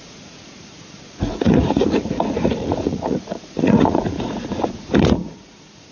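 Handling noise from the iPod that is filming: it is picked up and moved, rubbing and knocking against fabric and fingers in two spells of rustling, with a sharp loud knock about five seconds in.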